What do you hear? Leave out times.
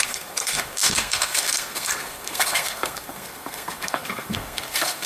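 Scattered light metallic clicks and taps as loosened camshaft bearing-cap bolts on a Toyota 2ZZ-GE cylinder head are handled and lifted out by hand.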